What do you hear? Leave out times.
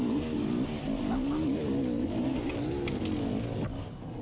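Enduro dirt bike engine revving up and down without pause.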